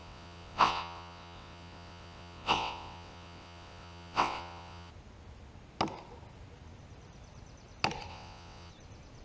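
Axe chopping into the trunk of a large standing tree: five sharp strokes, about one every two seconds, each dying away quickly.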